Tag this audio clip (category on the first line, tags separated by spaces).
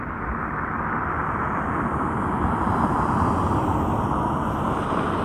Sound effects > Vehicles
engine vehicle car